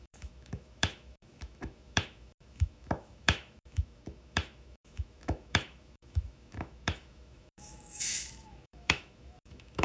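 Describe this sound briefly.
Diamond painting pen tapping resin drills onto the adhesive canvas.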